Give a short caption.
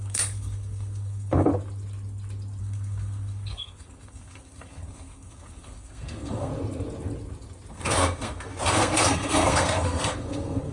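Kitchen sounds.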